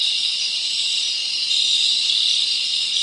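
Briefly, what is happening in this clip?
Steady chorus of chirping insects: a continuous high-pitched trill that hardly changes.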